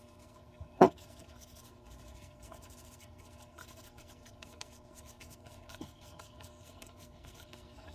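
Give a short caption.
Paintbrush rubbing and scratching over a wooden hive box, with sharp wooden knocks as the box or brush is put down on the table.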